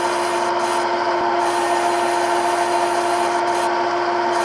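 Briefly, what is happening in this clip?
Simulated CNC lathe machining sound from a lathe simulator app running a program: a steady spindle hum with constant tones under a continuous cutting hiss.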